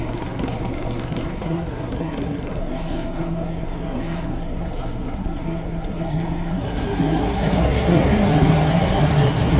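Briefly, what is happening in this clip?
Scania L94UB bus engine, heard from inside the saloon.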